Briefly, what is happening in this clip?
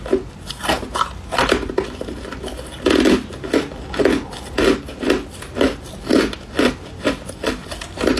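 Ice being bitten and chewed close to a lapel microphone.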